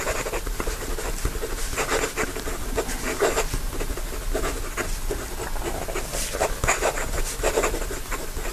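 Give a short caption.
Fountain pen with a 14-karat gold medium nib writing quickly in cursive on notebook paper: a run of short, irregular nib scratches, one after another, as each word is written.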